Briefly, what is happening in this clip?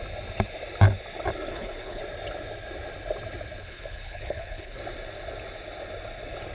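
Underwater ambience picked up by a GoPro in its waterproof housing while snorkeling: a steady muffled wash of water noise with faint steady tones above it. A few knocks.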